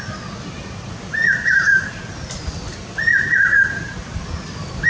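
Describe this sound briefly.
Common hawk-cuckoo (brain-fever bird) calling.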